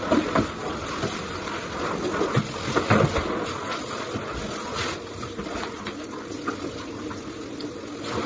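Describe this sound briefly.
Water spraying from a handheld shower head into a bathtub, with scattered knocks of handling and scrubbing.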